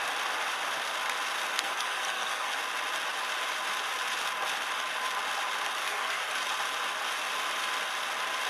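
Steady road and tyre noise inside a car cruising at highway speed on a wet road, recorded by the dashcam's microphone, with a faint steady high tone.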